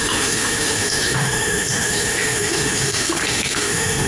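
Bathroom tap running a thin stream into a ceramic washbasin, with small scattered splashes as hands are wetted and rub a bar of soap under the water.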